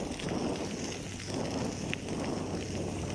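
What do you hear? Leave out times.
Bicycle rolling over a gravel path.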